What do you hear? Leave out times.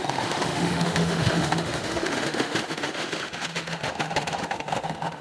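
Miniature garden-railway train running past with a fast run of clicks and a steady low hum.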